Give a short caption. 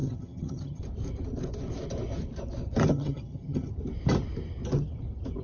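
Fillet knife scraping and cutting along a small channel catfish laid on a wire grill grate, with irregular metallic clicks and scrapes against the grate.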